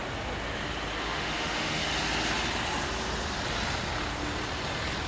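Street traffic: cars and a minibus passing at low speed, a steady mix of engine hum and tyre noise that grows a little louder about two seconds in.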